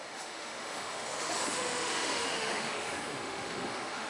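A single-decker bus drives past close by. Its engine and tyre noise swell toward the middle and then ease off, with a faint thin whine over it.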